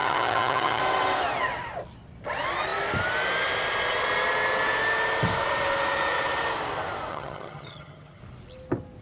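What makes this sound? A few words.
electric drill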